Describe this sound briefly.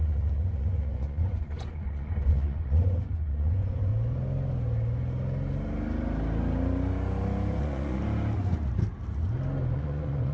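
Car engine heard while driving.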